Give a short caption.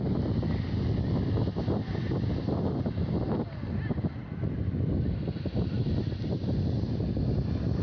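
Ocean surf breaking on a beach, mixed with wind rumbling on the microphone.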